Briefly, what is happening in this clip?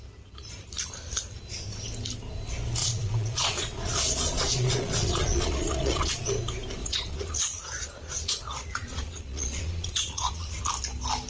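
Close-up eating sounds: chewing fried instant noodles and raw cabbage, with a metal fork clicking against the bowl.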